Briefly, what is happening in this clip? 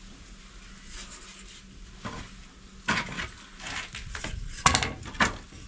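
Irregular knocks, clatter and rustling of objects being handled, with a few louder scraping swishes among scattered sharp clicks.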